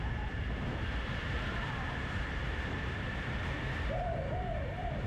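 Roller coaster train running along its steel track, heard from the front car as a steady loud rumble of wheels and rushing air. About four seconds in, a few short wavering whoops rise and fall over it.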